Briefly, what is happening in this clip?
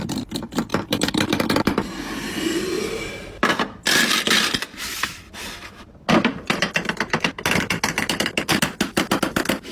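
Rapid, dense clicking and tapping of plastic lipstick tubes and long fingernails against clear acrylic makeup organizers as lipsticks are handled and set in place.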